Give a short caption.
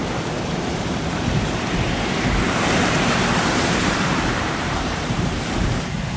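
Cars driving through a flooded street: tyres pushing and splashing through standing water over a low engine hum.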